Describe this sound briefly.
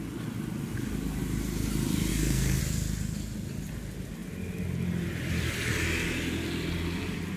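Motorcycles running past on a wet road, their tyres hissing through the water.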